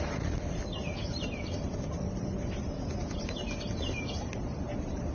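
Insects droning steadily at a high pitch while a bird calls two pairs of short down-slurred notes, about half a second in and again about three and a half seconds in, with a couple of faint clicks.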